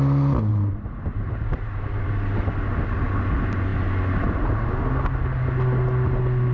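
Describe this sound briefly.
Audi TT 8S 2.0 TFSI turbocharged four-cylinder driving at speed, heard from its exhaust under the rear bumper over road and wind noise.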